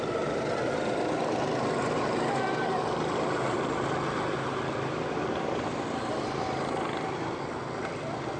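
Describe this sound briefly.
Go-kart engines running on a track, growing louder and fading several times as karts pass, with the engine pitch rising and falling.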